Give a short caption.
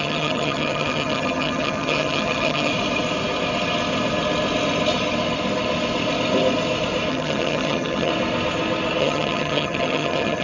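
Small diesel switcher locomotive engine running steadily as the locomotive moves slowly past.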